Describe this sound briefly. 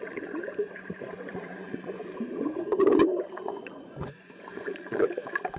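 Sound recorded with the microphone under water: muffled, irregular water movement and gurgling, with a few sharp knocks and a steady faint hum underneath.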